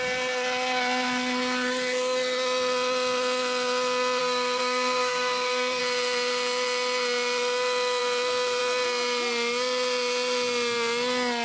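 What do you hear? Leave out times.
Small two-stroke .46 nitro glow engine of an RC pylon racer running steadily at high revs.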